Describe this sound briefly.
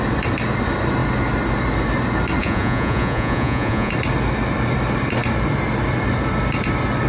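Sharp clicks in quick pairs.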